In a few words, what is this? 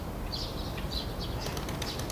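sparrow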